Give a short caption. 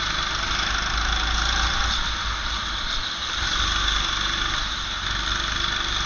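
Go-kart engine running under the driver during a lap.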